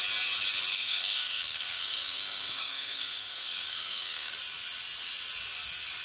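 Electric angle grinder with a metal cut-off disc running steadily while cutting through a steel tower leg, a loud grinding hiss with a high whine that wavers slightly in pitch.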